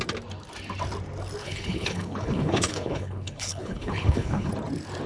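Spinning reel being cranked to wind in a hooked fish, with scattered clicks and handling knocks, over a steady low hum and wind noise.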